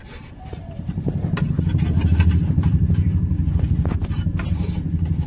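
A motor vehicle passing by: a low, rapidly pulsing engine rumble that swells about half a second in, peaks, then fades away near the end.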